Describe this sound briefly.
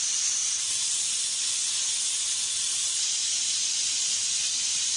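Bakeman pressure cooker venting steam at pressure through its weight valve.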